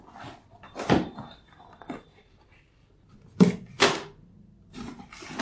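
Cardboard box being cut open and its flaps pulled back: a few short knocks and scrapes of cardboard, the loudest two close together about three and a half seconds in.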